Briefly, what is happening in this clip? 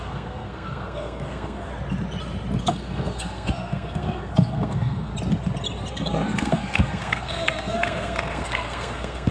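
Basketball game on a hardwood court: a ball bouncing repeatedly as it is dribbled, with players' running steps and voices calling out in the background of a large, echoing gym.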